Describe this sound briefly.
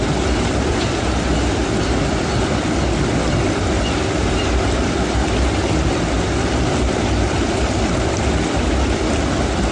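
Water running steadily through a concrete dam spillway.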